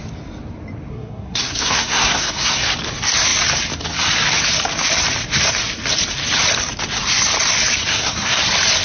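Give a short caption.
Light handling taps and clicks.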